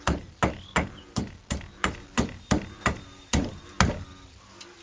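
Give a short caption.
Side axe hewing a wooden snath grip.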